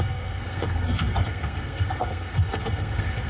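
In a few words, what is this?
computer keyboard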